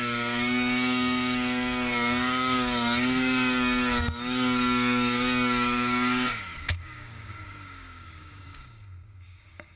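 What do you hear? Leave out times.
Snowmobile engine revving up and held at high revs as the sled ploughs through deep powder.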